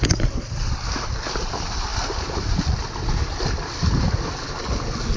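Wind buffeting the microphone on a boat at sea: an uneven low rumble with a hiss of water and wind above it. There are two short clicks just after the start.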